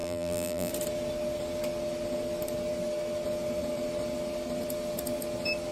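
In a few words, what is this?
electric motor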